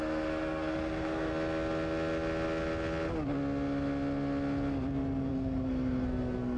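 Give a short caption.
TVS Apache RR 310's single-cylinder engine accelerating through the gears.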